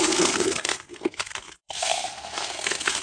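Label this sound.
pouring stones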